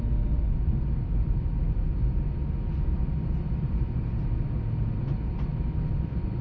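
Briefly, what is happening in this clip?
TTC streetcar running on its rails, heard on board: a steady low rumble with a faint steady high tone over it, and scattered clicks and knocks.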